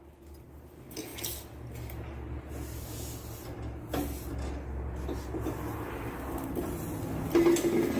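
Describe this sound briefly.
Handling noise at a workbench: irregular knocks and clatters as tools, hoses and small objects are picked up and set down, over a steady low hum.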